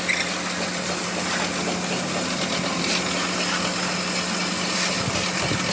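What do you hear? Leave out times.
Machine tools cutting a heavy-duty truck piston: a steady motor hum under high cutting whines. The whines change pitch abruptly several times.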